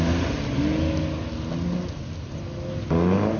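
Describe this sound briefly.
Historic rally cars, among them early Porsches, driven hard past one after another on a dirt stage, engines revving up and dropping back again and again with each gear change and lift off the throttle.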